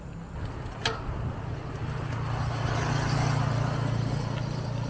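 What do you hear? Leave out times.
Wind and road noise while riding a bicycle, under a steady low hum.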